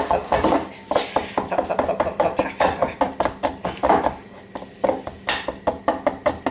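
Spoon beating lemon cream-cheese icing in a glass bowl, clinking against the glass several times a second, with a short lull about four and a half seconds in.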